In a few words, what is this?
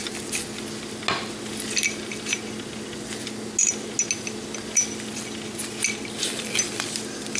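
revolver parts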